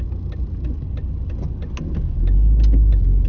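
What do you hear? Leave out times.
A Plymouth Neon's four-cylinder engine and road noise heard from inside the cabin while driving.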